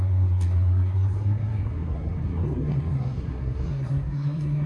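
A motor vehicle's engine running, a loud low hum that starts suddenly and rises in pitch about two seconds in as it speeds up, then holds steady.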